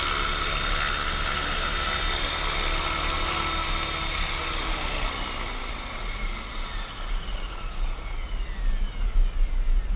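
Radio-controlled helicopter UAV's motor and rotor whine, steady at first and then winding down in falling pitch after about four seconds as it comes to rest after landing. Uneven low rumbling follows, with a sharp click near the end.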